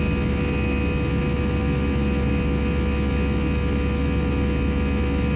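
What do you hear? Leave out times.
Airliner cabin noise in flight: a steady, loud drone of engines and rushing air, with several steady whining tones over it.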